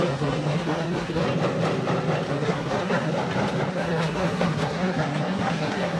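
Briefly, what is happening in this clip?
Steam locomotive No. 40 and its train of passenger coaches running past on the rails, a steady loud clatter and rumble of the train.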